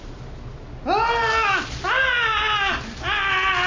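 A man's voice screaming three times in mock horror: long, high wails of about a second each, starting about a second in, each falling slightly in pitch.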